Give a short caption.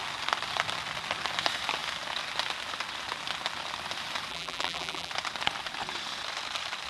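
Steady rain pattering on a nylon MTP basha tarp overhead, heard from underneath.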